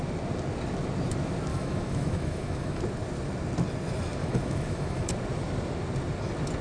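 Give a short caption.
Car driving on a road, heard from inside the cabin: a steady low engine and tyre rumble, with a few brief clicks.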